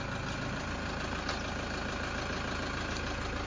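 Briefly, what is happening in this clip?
A 2013 Toyota Hilux Workmate's four-cylinder turbo diesel idling steadily, heard from inside the cab.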